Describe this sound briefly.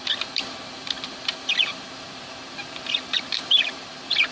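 Budgie warbling.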